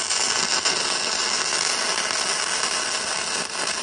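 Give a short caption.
Flux-core wire-feed (MIG) welding arc crackling steadily as one bead is run on steel.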